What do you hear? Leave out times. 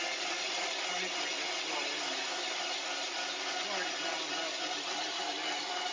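Electric meat grinder running steadily with a steady motor whine as it grinds raw meat and green tripe.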